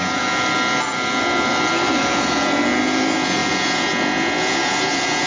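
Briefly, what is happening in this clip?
Electric bench buffer running steadily, its pink buffing wheel rubbing against a plastic car tail-light lens as the lens is polished.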